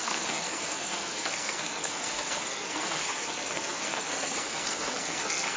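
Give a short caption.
Heavy rain falling steadily, with a few sharper drop strikes standing out now and then.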